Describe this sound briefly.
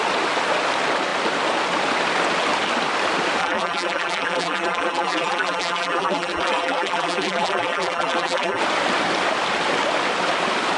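Steady rush of running water in a shallow rocky stream, an even noise with no breaks.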